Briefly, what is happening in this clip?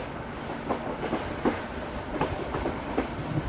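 Passenger train in motion, heard from on board: a steady rumble of wheels on rails with quick, irregular clicks as the wheels pass over rail joints.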